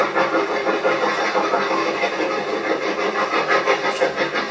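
Steam locomotive working, its exhaust beating in a steady rhythm of about four chuffs a second.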